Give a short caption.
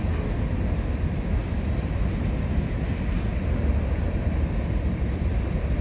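CN freight train of covered hopper cars rolling past: a steady low rumble of wheels on rails, with no break.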